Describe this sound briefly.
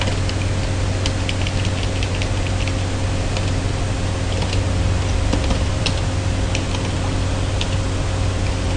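Computer keyboard typing: scattered keystrokes in short irregular runs, over a steady low hum.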